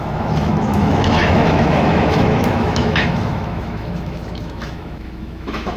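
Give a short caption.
Wet, sticky squelching of jajangmyeon noodles being lifted and stirred through thick black bean sauce with metal chopsticks, with a few sharp clicks of the chopsticks against the bowl.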